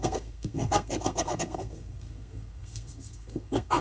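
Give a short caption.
A round coin-like token's edge scraping the latex coating off a paper lottery scratch-off ticket, in runs of quick back-and-forth strokes with short pauses between them.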